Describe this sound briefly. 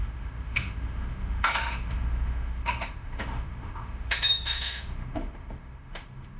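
A metal spoon and containers clinking and knocking against a cooking pot and the kitchen counter as cocoa is spooned in: a string of short, irregular knocks.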